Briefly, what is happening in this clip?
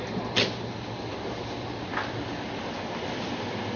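Running noise of a moving Finnish sleeper train heard inside the carriage: a steady rumble with a low hum, and a few light clicks or knocks at intervals.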